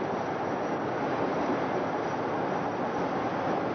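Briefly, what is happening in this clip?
Class 47 diesel locomotive hauling a loaded granite train past: its engine under power and the wagons' wheels rumbling over the rails.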